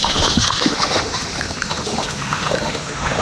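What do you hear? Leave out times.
Water splashing and sloshing irregularly.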